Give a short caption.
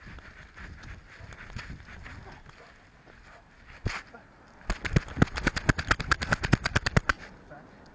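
Rubbing and knocking noise from a camera hung on a moving dog's collar: scattered clicks.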